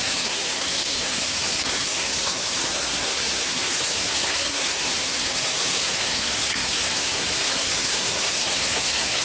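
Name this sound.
rain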